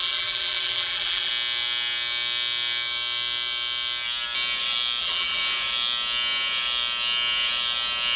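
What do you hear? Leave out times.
Electric hair clippers buzzing steadily as they cut a taper at the neckline and sideburns, their tone shifting a little several times as the blade works through the hair.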